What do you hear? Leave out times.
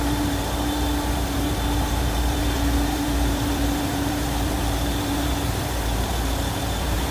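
Heavy diesel machinery running steadily: a crawler excavator's engine.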